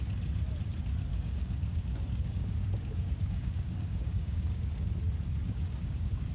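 An engine idling with a steady low rumble.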